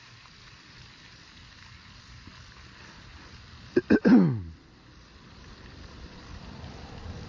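A man clears his throat once: two sharp clicks, then a short grunt that falls steeply in pitch, a little before halfway. A low rumble builds through the second half.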